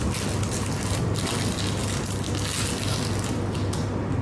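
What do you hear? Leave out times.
Plastic wrapping crinkling in bursts as it is handled and pulled off a metal rebuildable tank atomizer.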